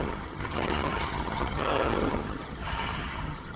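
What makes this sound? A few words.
skis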